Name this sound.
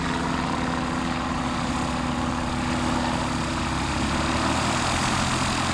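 aircraft engine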